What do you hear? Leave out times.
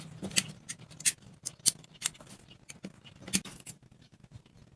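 A utility knife cutting a wooden popsicle stick against a wooden board, and the sticks being handled.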